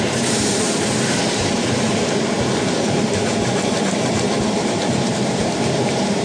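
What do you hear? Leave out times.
Vegetables and red wine sizzling in a hot stainless steel pot while being stirred with a wooden spatula, as the wine deglazes the browned residue from the pot base and reduces.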